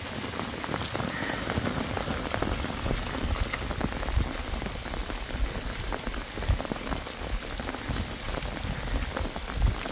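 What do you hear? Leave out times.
Steady rain falling on open ground, an even hiss full of fine drop ticks.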